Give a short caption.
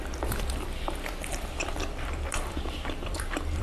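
Close-up chewing and biting of soft steamed momos (dumplings), wet mouth clicks and smacks scattered irregularly throughout, over a steady low hum.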